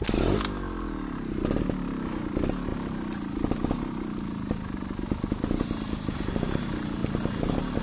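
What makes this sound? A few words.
motorcycle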